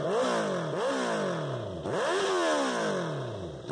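Honda CBR650F inline-four engine revved through a Black Widow 200 mm oval, de-cat aftermarket exhaust with the baffle (dB killer) in. Three quick throttle blips, each rising sharply and dropping back toward idle, the third held a little longer, with a fourth starting at the very end.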